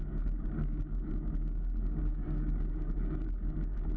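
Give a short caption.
Car driving at a steady speed: a constant engine hum over low road rumble.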